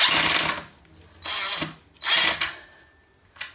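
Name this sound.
cordless drill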